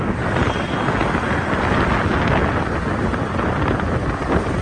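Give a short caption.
Wind buffeting the microphone of a moving vehicle, over a steady rush of vehicle and road noise.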